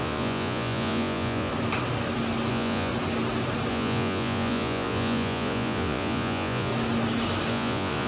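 Steady hum of running industrial equipment, with a low tone under a broad noise. A short high hiss swells about every two seconds.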